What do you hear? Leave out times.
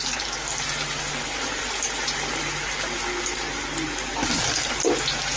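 Vegetable manchurian balls deep-frying in medium-hot oil: a steady sizzling hiss.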